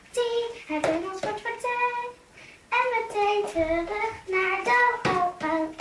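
A young girl singing unaccompanied: a run of short, steadily held notes with brief breaks between phrases.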